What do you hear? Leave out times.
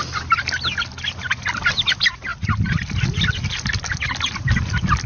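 A group of young chickens clucking and chirping excitedly as they crowd a freshly filled feeder to eat.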